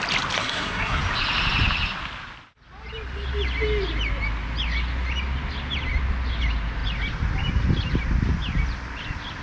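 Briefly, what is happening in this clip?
Birds chirping over and over, with wind rumbling on the microphone.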